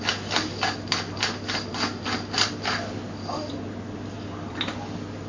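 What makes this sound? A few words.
pepper mill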